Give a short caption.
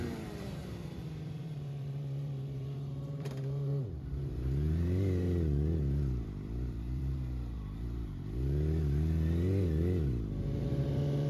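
Stunt motorcycle engine revving up and down again and again while the bike is held in wheelies.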